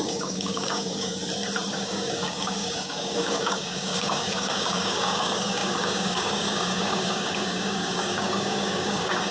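Kara boondi batter dripping into hot oil in an aluminium kadai, the drops sizzling and bubbling steadily as they deep-fry.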